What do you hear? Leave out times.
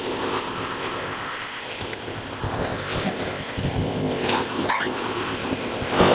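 Sea waves washing against a rocky cobble shore, a steady surge with wind buffeting the microphone.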